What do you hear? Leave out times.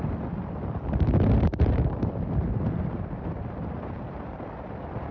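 Wind buffeting the microphone from a moving vehicle, with road noise beneath.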